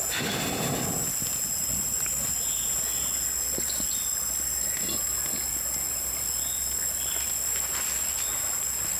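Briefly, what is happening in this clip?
Steady high-pitched insect drone, with scattered faint crackles from a small wood fire under a wok.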